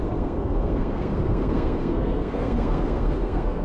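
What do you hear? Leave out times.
R62A subway car running along the track, heard from inside the car: a loud, steady rumble and rattle of wheels and car body that swells and eases a few times.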